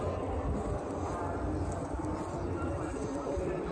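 Indistinct voices of people talking in the background over a steady low rumble, typical of wind on the microphone or distant vehicles.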